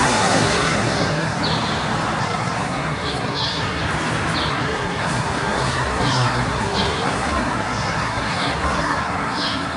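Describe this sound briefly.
City street ambience.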